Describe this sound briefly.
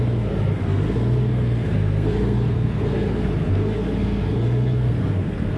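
Boat engine running loud and steady close by.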